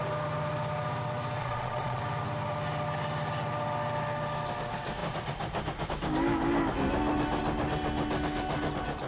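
Locomotive sounds: a diesel locomotive running with its horn sounding steadily, then from about five seconds in a steam locomotive chuffing in a quick even rhythm, with a whistle sounding through the last three seconds.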